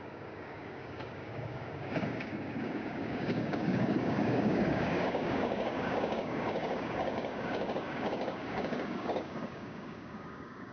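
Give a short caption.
Electric multiple-unit passenger trains passing through stations, with wheels clattering over the rails and a running rumble. The first pass swells and fades.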